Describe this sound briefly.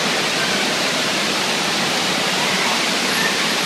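Steady rush of water pouring out of a tube water slide into its splash-down runout pool.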